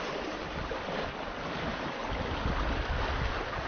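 Sea water washing and splashing against shoreline rocks, a steady rush of surf, with wind rumbling on the microphone.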